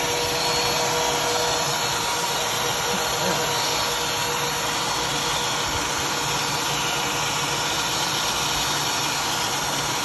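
Upright bagless vacuum cleaner running steadily, drawing air through its hose. A faint whistle fades out about one and a half seconds in.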